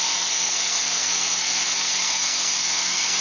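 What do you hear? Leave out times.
Hwacheon SIRIUS-UZ vertical machining center face milling steel: the built-in motor spindle and face mill cutting with a steady machining noise and a high thin whine. The sound breaks off abruptly between several passes, and two stretches are quieter, one building gradually.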